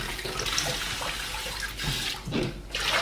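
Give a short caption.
Kitchen tap running steadily into a plastic basin of water in a stainless-steel sink, with splashing and small knocks as dried fish are rinsed by hand to wash the salt out.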